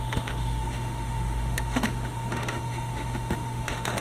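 Scattered light plastic clicks and taps from a Dickie Toys City Liner toy tram as its door slides shut, over a steady electrical hum with a thin whine.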